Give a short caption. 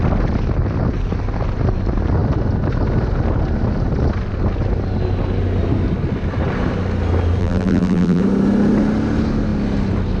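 Quad bike (ATV) engine running while riding, its pitch rising and falling again and again as the throttle opens and closes, with wind noise on the microphone.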